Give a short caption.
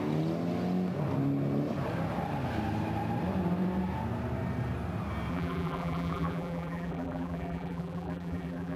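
Drift cars' engines revving hard, their pitch swinging up and down again and again as they slide sideways through the corners in tandem, with tires squealing and skidding on the asphalt.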